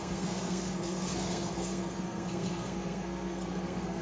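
A steady low hum of room machinery, with a few faint rustles of a plastic bag.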